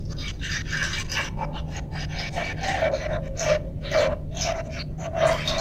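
Water pouring from a plastic jug into a glass beaker: a faint, unsteady splashing trickle.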